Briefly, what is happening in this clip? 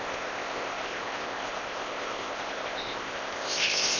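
Birds chirping and singing over a faint outdoor background.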